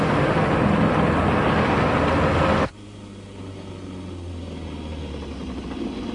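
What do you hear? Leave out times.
Heavy rain falling as a steady, dense hiss.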